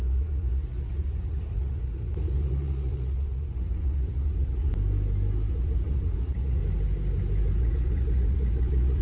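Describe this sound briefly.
Chevrolet Camaro SS's 6.2-litre V8 engine running loudly, heard close by.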